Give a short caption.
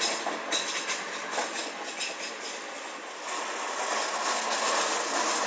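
Regio-Shuttle diesel railcars passing close by, their wheels squealing and grinding against the rails and swelling and fading with each pass. The uploader blames the squeal on poorly maintained track.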